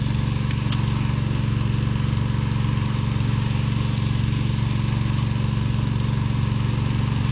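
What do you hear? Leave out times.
A steady, low mechanical drone, like a motor running, that holds constant throughout with no change in pitch or level.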